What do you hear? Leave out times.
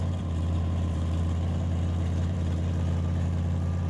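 Grave Digger monster truck's V8 engine running.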